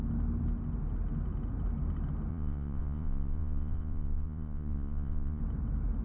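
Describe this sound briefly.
BMW roadster on the move at steady speed: a constant engine drone over road and wind noise, with no rise or fall in revs.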